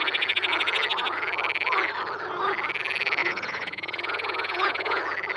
crazy frogs at concert, little pond behind the dike
Germany, 23 May 2010